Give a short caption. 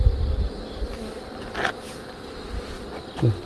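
Honeybees buzzing steadily around an opened hive.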